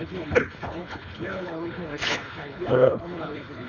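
Indistinct voices of people talking and calling out, with one sharp noisy burst about two seconds in.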